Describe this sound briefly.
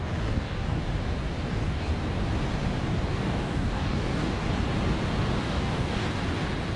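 Heavy surf breaking over rocks: a steady, dense rush of water noise, with wind buffeting the microphone.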